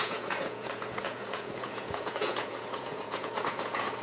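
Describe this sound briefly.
Foil moisture-barrier bag crinkling and rustling as it is handled, in irregular sharp crackles.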